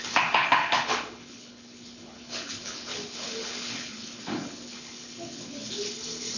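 Dishes and utensils clatter against each other, loudest about half a second in. Then a metal spatula scrapes and knocks against a frying pan as fried crab cakes are lifted out, with the hot pan still sizzling.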